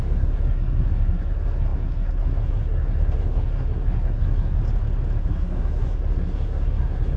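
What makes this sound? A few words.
truck engine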